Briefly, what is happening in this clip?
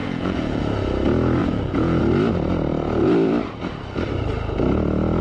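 Dirt bike engine running hard on a trail ride, its pitch climbing and falling over and over as the throttle is opened and rolled off.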